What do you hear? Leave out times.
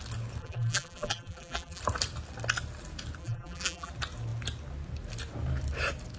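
Close-miked eating of a spicy braised rabbit head: chewing and biting, with many irregular sharp clicks and wet smacks as meat is torn from the bones with gloved fingers, over a low steady hum.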